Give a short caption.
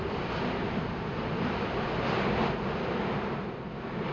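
Strombolian eruption at Yasur volcano, the vent blasting out glowing spatter: a loud, continuous rushing noise.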